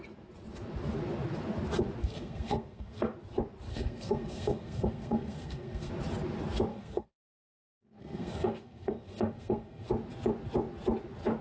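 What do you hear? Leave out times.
Chef's knife slicing a peeled bamboo shoot on a cutting board.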